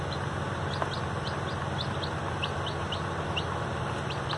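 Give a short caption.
Newly hatched chicks peeping over and over, each peep a short, high, falling cheep, over a steady low hum.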